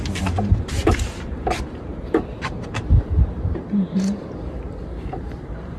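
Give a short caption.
Low, uneven rumble of wind on the phone's microphone.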